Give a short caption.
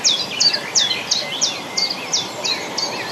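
Several songbirds singing at once: overlapping songs with trills and fast runs of repeated high notes, a few phrases standing out louder than the rest.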